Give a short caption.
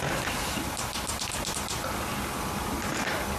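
Handling noise: scattered clicks and knocks.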